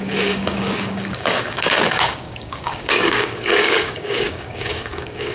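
Mouth crunching and chewing puffed sour cream and onion veggie straws: a run of irregular crisp crunches in the first half, then softer chewing.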